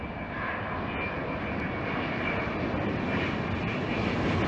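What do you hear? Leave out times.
Virgin Atlantic Boeing 787-9 Dreamliner on final approach with landing gear down.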